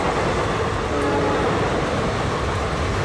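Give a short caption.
Express train running through at speed: a loud, steady rumble and rattle of wheels and coaches on the rails.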